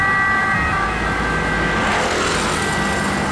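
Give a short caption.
Emergency sirens of a Red Cross Renault Master ambulance and a Ford Kuga medical car sounding together on an urgent run, steady tones stepping between pitches, over engine and traffic noise.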